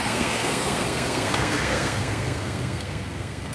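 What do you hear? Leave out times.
Road traffic noise.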